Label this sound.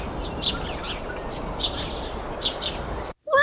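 animals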